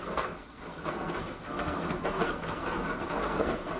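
Height-adjustment crank of a rolling workbench being turned by hand, its gear mechanism giving a continuous rapid mechanical rattle as the top is raised.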